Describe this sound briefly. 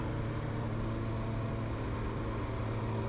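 Carburetted year-2000 Yamaha YZF-R1's inline-four engine running at steady revs.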